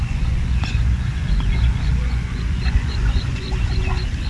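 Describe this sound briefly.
Rural outdoor ambience.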